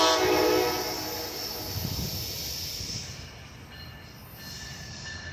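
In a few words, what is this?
train horn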